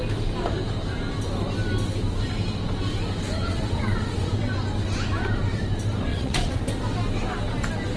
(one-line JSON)
{"title": "Lidl store, Szymanowskiego, Poznan - shopping", "date": "2018-09-01 18:00:00", "description": "(binaural rec, please use headphones) shopping at lidl store. entire visit at the store from the entrance to the cash registers (roland r-07 + luhd pm-01 bins)", "latitude": "52.46", "longitude": "16.91", "altitude": "100", "timezone": "GMT+1"}